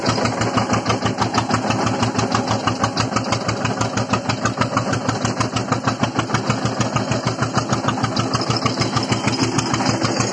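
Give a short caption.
Eicher 242 tractor's two-cylinder air-cooled diesel engine running steadily under load with a rapid, even beat as it pulls an 11-tine zero-till seed drill through field stubble.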